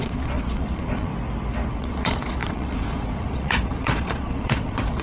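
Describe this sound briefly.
Plastic DVD keep cases being handled, opened and closed.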